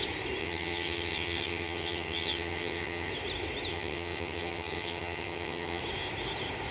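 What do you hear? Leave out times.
Steady evening chorus of small calling animals, a continuous high-pitched trilling buzz.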